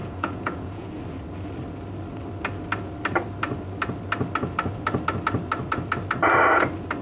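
Channel selector of a Ford Roadmaster 500 CB radio clicking as it is turned through the channels, a run of quick clicks. About two-thirds of the way through, a short burst of hiss comes from the radio's speaker.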